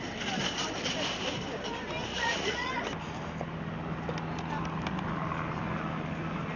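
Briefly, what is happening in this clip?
Background chatter of people's voices.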